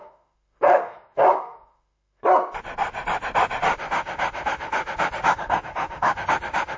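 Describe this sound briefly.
A dog barking.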